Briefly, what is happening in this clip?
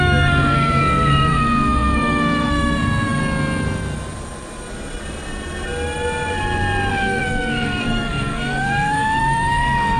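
Ambulance siren wailing in two long cycles, each rising and dipping before a slow fall in pitch, over a low engine rumble.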